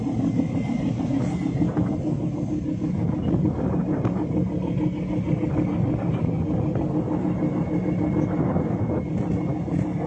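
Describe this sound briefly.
Fishing boat's engine running steadily under way, a loud low drone, with a few brief clicks and knocks over it.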